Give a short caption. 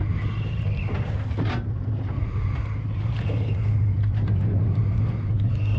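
Boat's engine idling with a steady low hum.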